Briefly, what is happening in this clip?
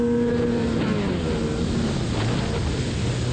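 Yamaha GP800R WaveRunner's two-stroke twin engine under way, revving up and down as the throttle is worked on and off. It has a few long pulls held at high revs.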